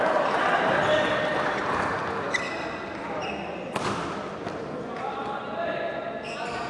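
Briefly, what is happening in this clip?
Badminton rally: rackets striking the shuttlecock in sharp repeated cracks, with players' shoes squeaking and thudding on the court mat.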